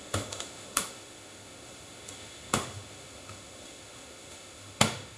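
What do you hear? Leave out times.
Sharp clicks and taps of multimeter probe tips and fingers on a small plastic potentiometer body as it is handled and probed, about five irregular clicks.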